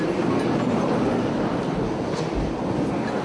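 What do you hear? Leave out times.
Crowd noise from a congregation in a church: a dense hubbub of many people that slowly dies down.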